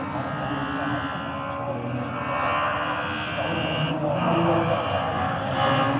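Rally car engine heard from a distance, revving hard with brief lifts between gears and growing louder as the car approaches.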